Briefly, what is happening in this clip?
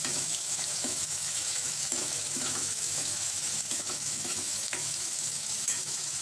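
Sliced onions sizzling in hot oil with cumin seeds, freshly added for frying. A steel spoon stirs them, clicking and scraping against the pan now and then over a steady hiss.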